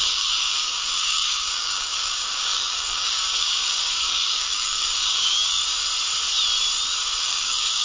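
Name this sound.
dental drill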